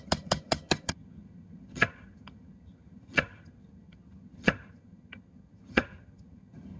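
Chef's knife chopping on a wooden cutting board: a quick run of strokes, about five a second, dicing red bell pepper, then, after a short pause, four single slow cuts through Korean zucchini, a little over a second apart.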